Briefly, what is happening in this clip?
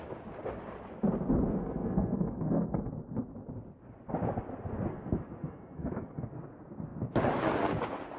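Wind buffeting the microphone.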